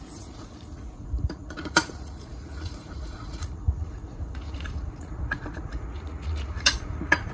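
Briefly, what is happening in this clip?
Irregular metal clicks and light knocks as a long socket extension turns the screws holding the stator coil plate in an aluminium scooter crankcase.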